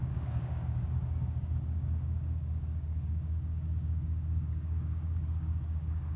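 Lifted 2007 GMC Sierra 2500 HD pickup's engine idling, a steady low rumble.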